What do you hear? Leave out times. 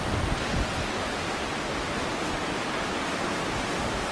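Strong windstorm gusts rushing through pine trees, a steady, even hiss.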